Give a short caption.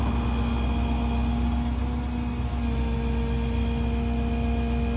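Ford F-550 rollback tow truck running with its hydraulic pump driving the flatbed bed as it tilts down and slides back onto the frame. A steady mechanical whine over the engine's running, stepping to a new pitch several times as the bed moves.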